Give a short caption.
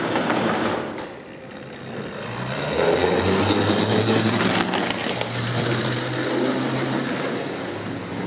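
O scale model trams running on a layout: their electric motors and gears humming while the wheels rattle over the rails, loudest as a tram runs close.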